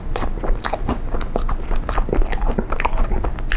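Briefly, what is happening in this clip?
Close-miked biting and chewing of a glazed doughnut topped with a crunchy chocolate biscuit, with many sharp crunches and wet mouth clicks.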